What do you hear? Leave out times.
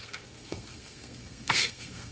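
Bichon Frise dog gnawing on a raw pork picnic roast.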